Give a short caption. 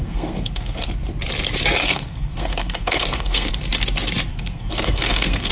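Clear plastic cellophane packaging crinkling and rustling in irregular bursts as it is handled and unwrapped.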